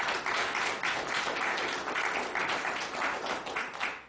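Audience applauding, dying away shortly before the end.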